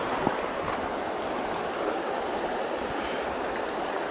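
A shallow river rushing steadily over rapids and stony riffles, with one light tap about half a second in.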